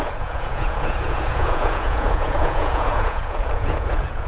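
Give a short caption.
Wind rushing and buffeting over the microphone of a motorcycle riding at road speed, with a low rumble underneath.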